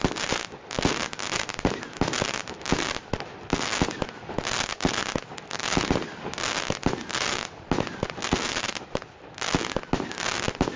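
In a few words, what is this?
fireworks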